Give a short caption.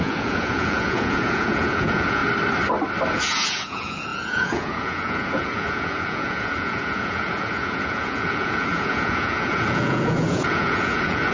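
Cart-mounted circular log saw running with a steady whine while logs are cross-cut.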